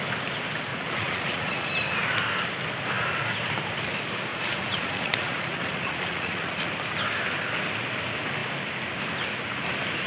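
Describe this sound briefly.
Insects chirping in quick, regular pulses, high-pitched, over a steady rushing hiss of fast-flowing floodwater.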